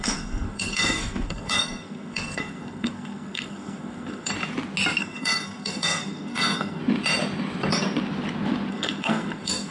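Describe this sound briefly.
Metal spoon and fork clinking and scraping on a ceramic plate, with chewing between.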